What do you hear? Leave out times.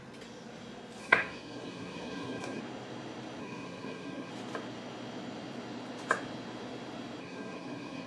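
Chef's knife blade striking a cutting board while a shallot is cut.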